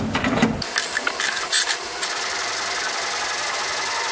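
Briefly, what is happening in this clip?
HP Smart Tank 580 inkjet printer printing a photo on plain paper.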